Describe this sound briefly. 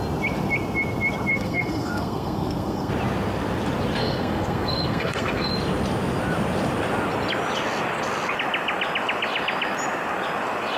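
Lakeside ambience: small birds calling over a steady background hiss.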